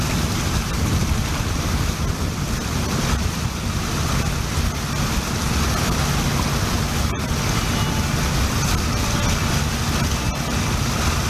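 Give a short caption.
Boat engine running steadily under the noise of wind on the microphone and water.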